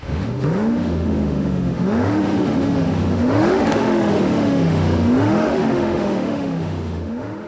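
A motor-vehicle engine revving up and down several times, its pitch rising and falling with each rev, fading near the end.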